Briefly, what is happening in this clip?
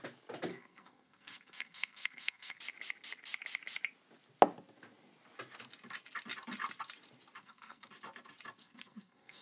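Cotton swab scrubbing a circuit board around leaky electrolytic capacitors, wiping off the leaked electrolyte residue in quick, rapid scraping strokes that come in several runs.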